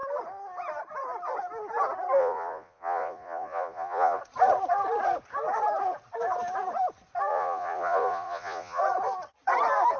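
A pack of bear hounds baying treed at the foot of a tree with a black bear up it, many dogs barking over one another almost without a break. The chorus drops out briefly about three seconds in and again near the end.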